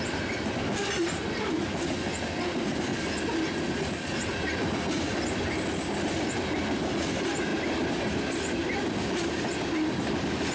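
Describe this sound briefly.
Covered hopper cars of a BNSF grain train rolling past: a steady rumble of steel wheels on rail with clickety-clack over the joints, and brief high wheel squeals a few times.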